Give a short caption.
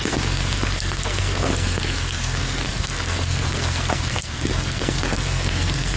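Steady rainfall: a continuous hiss dotted with many separate drop hits, a few of them louder.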